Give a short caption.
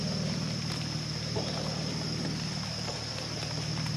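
Insects chirring steadily in one high-pitched band, with a low steady hum underneath and a few faint ticks.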